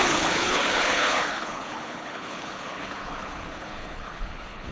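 Ineos Grenadier driving past: tyre and engine noise swells at the start and fades away over about two seconds. Lower, uneven rumbling with a few heavy low thumps follows near the end.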